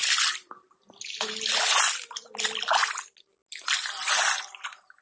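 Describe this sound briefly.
Bare feet squelching in wet mud.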